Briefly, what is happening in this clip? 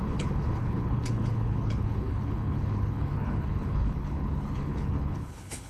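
Boeing 737-800's CFM56-7B jet engines running at taxi power, heard from inside the cabin: a loud, steady rumble with a steady whine and slowly shifting low engine tones.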